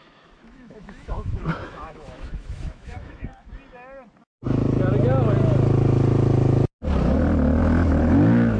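KTM dirt bike engine running loudly close by, coming in abruptly about halfway through, with a rise and fall in revs near the end before it fades.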